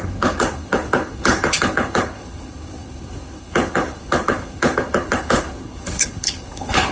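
Typing on a laptop keyboard: two quick runs of key clicks, each about two seconds long, then a few lone clicks near the end.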